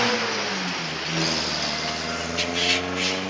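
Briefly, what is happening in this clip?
Road traffic running steadily.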